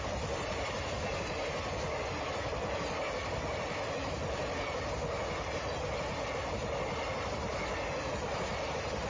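Indian Railways passenger train coaches rolling past at speed: a steady, unbroken noise of steel wheels running on the rails.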